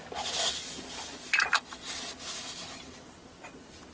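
Cotton-gloved hands handling a Sony SEL14TC teleconverter: soft rubbing of the gloves on the barrel, with a quick cluster of sharp clicks about one and a half seconds in.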